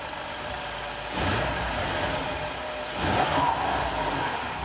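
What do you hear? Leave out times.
BMW S55 twin-turbo inline-six, fitted with K&N drop-in air filters, revved repeatedly in short free-revs with the hood open. A whistle rises with each rev; this is the turbo spool, a little more audible with the new filters.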